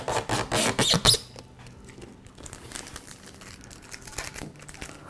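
Protective plastic film being peeled off the glossy front panel of a NAS enclosure: a fast, loud crackling for about the first second and a half, then sparser, fainter crinkles as the film comes away.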